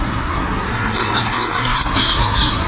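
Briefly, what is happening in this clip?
Small songbirds chirping and singing, many short high calls in quick runs throughout, over a steady background rumble of outdoor noise.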